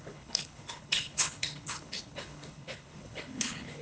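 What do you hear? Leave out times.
Chewing chowmein noodles close to the microphone: irregular sharp wet mouth clicks and smacks, coming in quick clusters in places, with a few taps of a fork on the plate.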